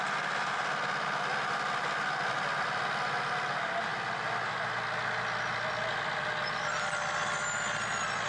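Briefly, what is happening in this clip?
Fiat 640 tractor's diesel engine running steadily under load as it pulls a heavily loaded sugarcane trailer over soft ground.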